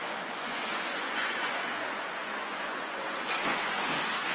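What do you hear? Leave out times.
Ice hockey play on the rink: skate blades scraping and carving the ice.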